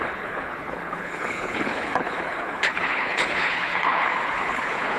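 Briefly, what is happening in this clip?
Ice hockey play: steady scraping of skate blades on the ice, broken by a few sharp clacks of sticks and puck.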